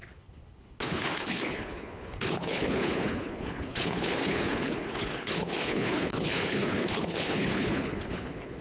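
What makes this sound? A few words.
rifle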